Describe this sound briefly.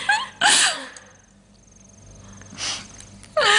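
Sharp sobbing breaths.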